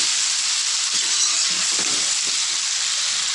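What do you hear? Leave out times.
Jackfruit curry sizzling in an iron kadhai as it is stirred with a metal spatula, with occasional ticks of the spatula against the pan.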